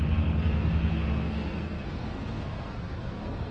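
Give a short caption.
Ford Raptor pickup driving, its engine running under a steady rush of tyre and wind noise.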